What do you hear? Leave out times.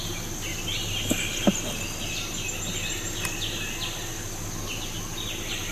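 Forest ambience: birds calling over and over and a steady high insect drone, over a constant low hum.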